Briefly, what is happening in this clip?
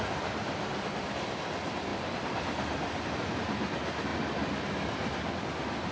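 Freight cars of a BNSF train roaring past.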